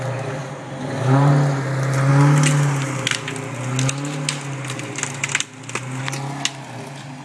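V8 Unimog engine revving up about a second in and holding as the truck crushes through brush, then easing off; branches crack and snap under it many times through the second half.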